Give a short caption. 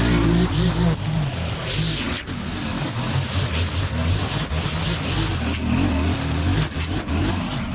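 Gas string trimmer running at working speed, cutting grass and edging the turf along a concrete walkway. The engine's steady note changes abruptly a few times.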